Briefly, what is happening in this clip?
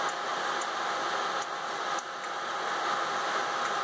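Speedline Vectra Elite wave soldering machine running: a steady mechanical whir with a few steady high tones, as its conveyor carries a circuit board over the solder wave.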